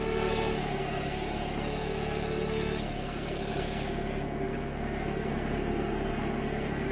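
RK24 compact tractor's diesel engine running steadily while the tractor eases forward. The tone shifts slightly about three seconds in, and a high hiss drops away about a second later.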